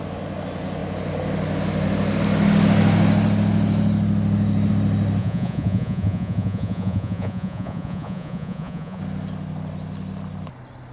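Triumph Stag's V8 engine running at low speed as the car drives up and past, a steady low engine note that is loudest about two and a half to four and a half seconds in and fades as it pulls away. The sound drops off abruptly about ten and a half seconds in, leaving a quieter background.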